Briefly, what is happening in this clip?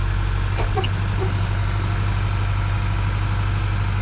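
Tractor engine running steadily, with scattered knocks and rattles; the engine note changes briefly a couple of times.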